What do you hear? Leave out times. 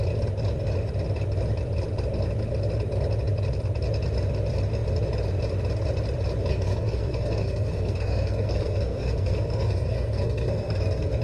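Cammed Chevrolet Camaro SS 6.2-litre V8 idling steadily through an MBRP exhaust, heard close to the tailpipes.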